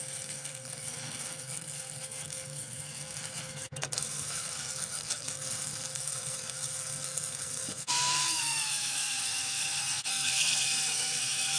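Electric arc welding a steel flat-bar mount onto a mini bike's steel frame tube: a steady crackling sizzle, with a brief break about three and a half seconds in. A little past halfway an angle grinder starts grinding the weld, louder, with a whine that settles slightly lower in pitch.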